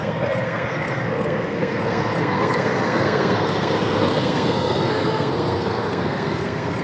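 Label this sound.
engine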